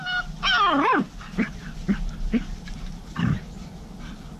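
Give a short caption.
Standard Schnauzer puppies yelping and whining at play.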